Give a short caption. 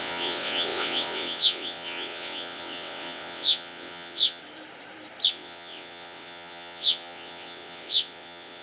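Bird calling.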